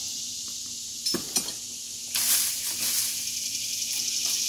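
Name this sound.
insects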